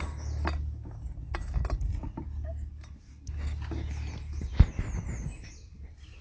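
Small clicks and taps of needle-nose pliers handling a plastic fuel line and its connector on a leaf blower engine, with one sharp click about four and a half seconds in, over a low rumble.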